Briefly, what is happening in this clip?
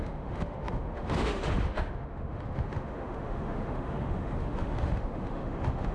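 A bicycle rolling over pavement: a steady rumble from the wheels, broken by frequent sharp knocks and rattles as it goes over bumps.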